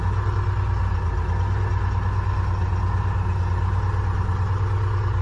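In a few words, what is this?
diesel engine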